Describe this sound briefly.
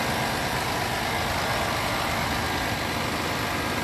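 Scania R 410 Euro 6 truck's 13-litre inline-six diesel idling steadily, heard close up in the open engine bay under the tilted cab.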